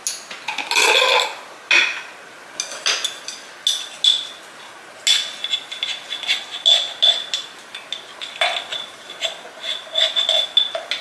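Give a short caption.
A series of light clinks, taps and knocks of glass jars, lids and a glass bowl on a countertop as flakes and sesame seeds are shaken out over rice.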